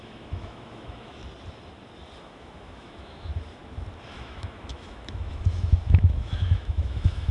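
Low buffeting rumble of wind and handling noise on the camera's microphone as the camera is moved. It starts about half a second in and grows much stronger near the end, with a few faint clicks in between.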